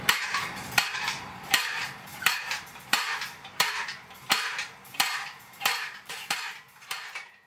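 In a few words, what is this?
hammer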